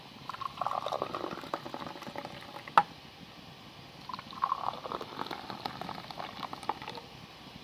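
Black tea poured from a glass teapot into two small glass tea glasses, one after the other, the stream splashing as each glass fills. A single sharp click comes between the two pours.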